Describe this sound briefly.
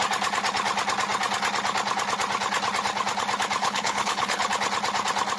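Engine running steadily at a fast, even beat.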